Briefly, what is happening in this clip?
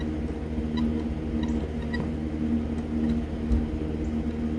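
Steady low electrical hum from a motor or appliance.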